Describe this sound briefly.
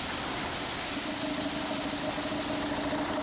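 Diesel engines of MAN trucks with grain trailers running as they drive slowly by, over a steady hiss.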